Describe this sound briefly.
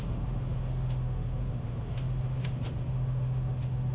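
Peterbilt 379 semi truck's diesel engine heard from inside the cab while driving, a steady low drone whose pitch shifts a few times.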